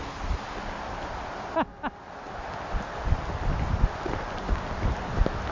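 Heavy thunderstorm rain falling, a steady hiss, with scattered low thumps and a brief dropout about two seconds in.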